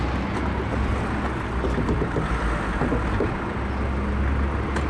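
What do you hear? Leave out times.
A car engine running steadily.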